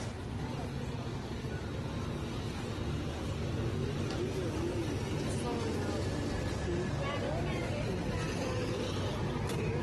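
Street ambience: a steady low traffic rumble, with passers-by talking, most clearly in the middle of the stretch.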